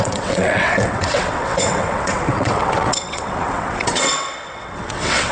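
Irregular metal knocks and clanks from working the top part and piston loose on a hydraulic cylinder, with one louder ringing metallic strike about three and a half seconds in.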